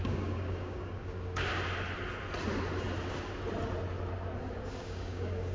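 Badminton play on an indoor court: occasional racket strikes on the shuttlecock and players' footsteps, with a sharper, louder sound about one and a half seconds in, over a steady low hum.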